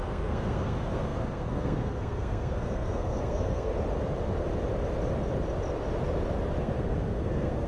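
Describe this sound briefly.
A car driving at expressway speed: steady road and wind noise with a heavy low rumble.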